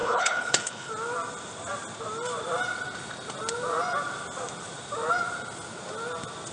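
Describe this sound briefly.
A flock of geese honking repeatedly, the calls coming close together and overlapping, faint and distant. A few sharp crackles from a campfire.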